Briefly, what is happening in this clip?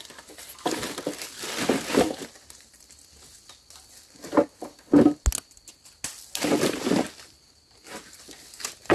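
Dry leaves and undergrowth rustling and crunching in irregular bursts as dead sticks are gathered and handled by hand.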